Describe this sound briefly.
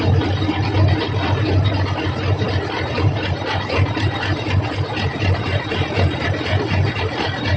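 Metal lathe running, with a cutting tool turning down a steel shaft: a steady machine hum under a continuous rattly cutting noise.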